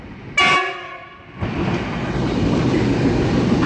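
NR class diesel-electric locomotive sounding a short, loud multi-tone horn blast about half a second in. From about one and a half seconds in, its engine and wheels run loudly and steadily as it passes close by at the head of a coal train.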